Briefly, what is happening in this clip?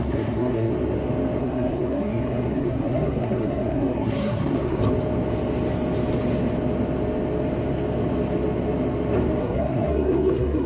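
Cat 311 excavator's diesel engine and hydraulics driving a flail mower head, heard from inside the cab: a steady machine drone with a constant whine in it. A few times a brief crackle breaks in as the flail shreds brush and wood.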